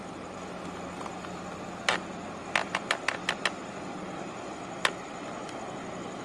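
Steady low hum and noise of a 2,200-TEU container ship's machinery as it passes close by. A sharp click sounds about two seconds in, then a quick run of six clicks, then one more click near the end.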